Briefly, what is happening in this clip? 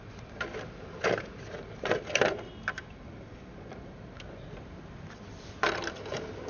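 A cat batting the balls round the tracks of a three-tier plastic ball-track cat toy: irregular bursts of rattling plastic clicks.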